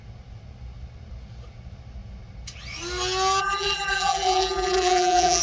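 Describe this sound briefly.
Small electric power tool cutting into a coral colony's skeleton.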